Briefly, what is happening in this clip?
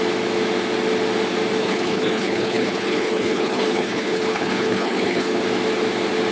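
Laser cutter running while it cuts half-inch birch.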